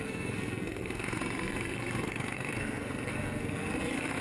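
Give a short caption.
Sport-bike engines running and revving as a pack of motorcycles rides along.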